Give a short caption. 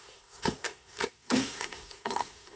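Machete chopping green bamboo: a string of sharp, irregular cutting strokes.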